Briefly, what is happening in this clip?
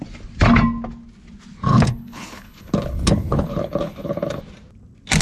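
A cordless power tool run in short bursts, its pitch rising and falling, among metal clicks and knocks from work on the car's underside.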